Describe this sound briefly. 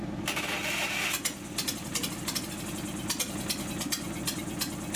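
Wisconsin THD 16-horsepower two-cylinder air-cooled engine running steadily after a cold start.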